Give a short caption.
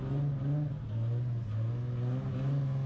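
R34 Nissan Skyline's straight-six engine running with a steady low note as the car rolls past.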